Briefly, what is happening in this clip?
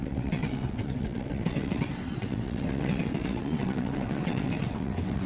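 A CSX GE CW44AC diesel-electric locomotive.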